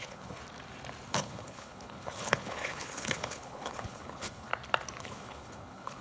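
Hand mixing soft, sticky rice-flour dough in a metal pot, with faint wet mixing sounds and a few light clicks.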